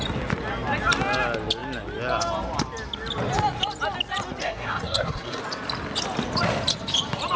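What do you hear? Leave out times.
A basketball bouncing repeatedly on an outdoor hard court during live play, with people's voices calling out throughout.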